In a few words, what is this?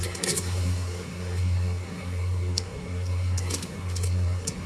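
plastic toy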